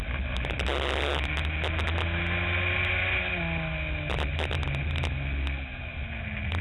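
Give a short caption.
Racing kart engine heard onboard at full race pace, its pitch rising and falling over and over as the driver accelerates and lifts through the corners. Wind buffets the microphone in loud gusts.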